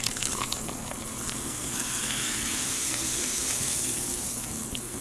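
Carbonated Hot Six grapefruit energy drink poured from a can into a glass: a faint, steady fizzing hiss with small pops of bubbles.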